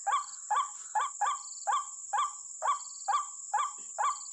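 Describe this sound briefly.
White-breasted waterhen (ruak-ruak) call played back as a lure through a small horn loudspeaker.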